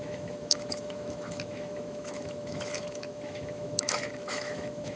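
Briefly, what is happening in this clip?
Close rustling and scattered clicks from the camera being handled against its surroundings, over a steady faint hum.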